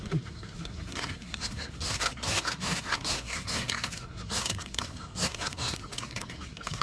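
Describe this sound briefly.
Knife scraping in clusters of quick repeated strokes against dry coconut husk tinder while lighting a fire, over the steady panting of a German shepherd.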